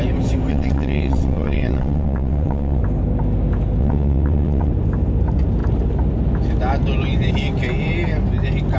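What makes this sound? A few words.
truck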